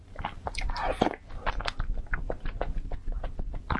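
Close-miked eating sounds from a person chewing spoonfuls of eight-treasure porridge: many short, wet mouth clicks, with a longer noisy sound about a second in.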